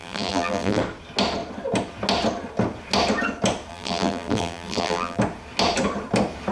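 Hand-lever hydraulic pressure test pump being worked, its lever and valve clacking sharply about twice a second as it forces water into the pipework to raise the test pressure.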